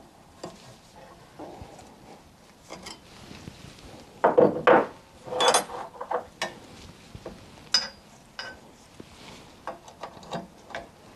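Metal hand tools and motorcycle fork parts clinking and knocking together as the damper rod is held up at the top of the compressed fork. Irregular light clinks, a cluster of louder knocks about four to six seconds in, and a short ringing clink about eight seconds in.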